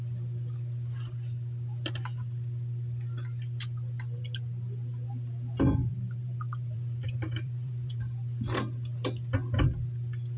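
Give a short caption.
A person eating rice and vegetables by hand.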